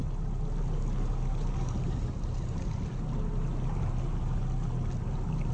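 A boat's engine running steadily at trolling speed, a low, even drone, with water and wind noise over it.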